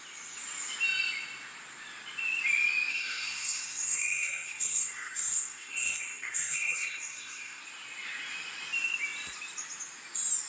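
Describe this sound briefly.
Several birds chirping and calling over one another: a steady run of short, high chirps and trills.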